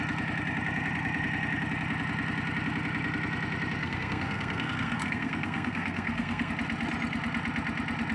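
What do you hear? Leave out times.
Kubota walking tractor's single-cylinder diesel engine running steadily, with a fast, even firing beat and no change in speed.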